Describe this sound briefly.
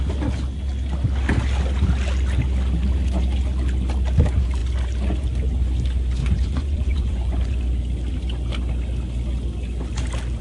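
Water splashing and sloshing against a small boat's hull as a person lowers himself over the side and moves in the water, with scattered knocks and splashes. Wind rumbles on the microphone throughout.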